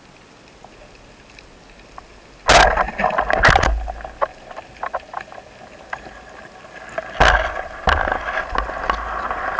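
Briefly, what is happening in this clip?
Speargun fired underwater.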